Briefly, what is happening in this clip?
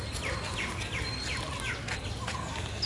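Crows cawing.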